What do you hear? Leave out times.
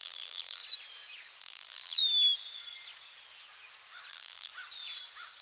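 Outdoor nature ambience: insects trilling steadily in a rapid, even pulse.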